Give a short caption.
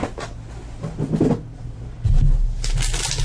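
A trading-card box and its pack wrapper being opened by hand.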